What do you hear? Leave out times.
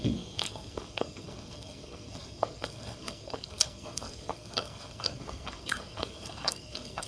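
Close-miked chewing and wet mouth sounds of someone eating roti with chicken curry: soft clicks and smacks, with a few sharper clicks standing out.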